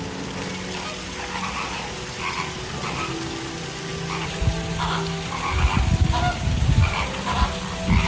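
A flock of flamingos calling, with many short honks and grunts overlapping. There is a louder low rumble with a few sudden peaks around the middle.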